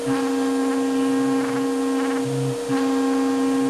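CNC router spindle running at speed with its compression bit cutting through a melamine-faced particleboard sheet: a steady whine with a grinding cutting noise beneath, whose higher overtones swell and fade every second or so.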